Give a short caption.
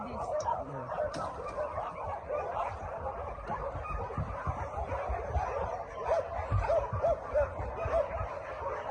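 Several young dogs whining and yipping at once, short overlapping calls throughout.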